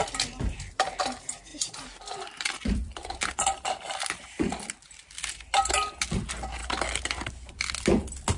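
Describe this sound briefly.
Flatbread being torn by hand into small pieces and dropped into metal bowls: a run of short, irregular crackles and soft taps.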